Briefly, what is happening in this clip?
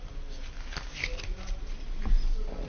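Pokémon trading cards handled in the hands as a freshly opened pack is sorted: cards sliding and flicking against each other, with a couple of sharper rustles.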